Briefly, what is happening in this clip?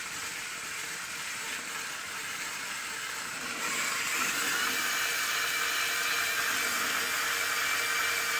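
Small electric motor of a home-built Lego minigun whirring as it drives the spinning barrel through plastic gears.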